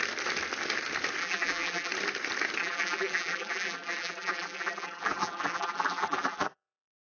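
Audience applauding in a hall, with a few louder single claps standing out near the end, cut off abruptly about six and a half seconds in.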